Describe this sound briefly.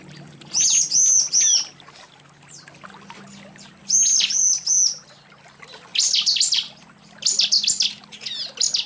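Female bar-winged prinia (ciblek) calling to draw a male.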